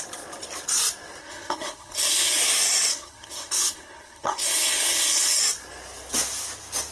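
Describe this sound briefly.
Aerosol spray can hissing in three short blasts, flushing swarf out of a freshly tapped hole in a mill table.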